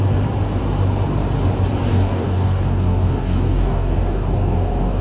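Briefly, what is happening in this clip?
Končar NT 2200 tram running at speed on its track, a steady loud rumble of wheels on rail and running gear heard from inside the driver's cab, with faint high tones coming and going.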